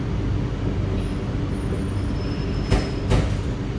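Steady low hum inside the carriage of a C751B metro train, with two short sharp clicks about three seconds in.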